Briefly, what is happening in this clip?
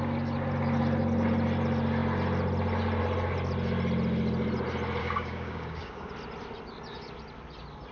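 Cessna T206H Turbo Stationair amphibian's turbocharged six-cylinder engine and three-blade propeller running with a low, steady hum as the plane rolls out on the runway after touchdown.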